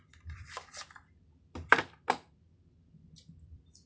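Hands handling the small wireless microphone and its packing: light rustling, then two sharp clicks about a third of a second apart, near two seconds in.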